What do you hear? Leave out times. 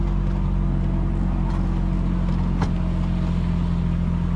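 Engine of a miniature diesel-type locomotive running steadily.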